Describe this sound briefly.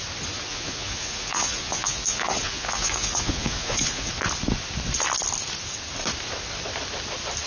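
Feather cat teaser on a string being flicked and dragged across foam floor mats.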